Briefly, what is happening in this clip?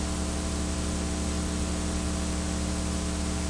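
Steady electrical mains hum with a buzzy edge and a layer of hiss, unchanging throughout, from the recording chain. No sound from the routine itself comes through.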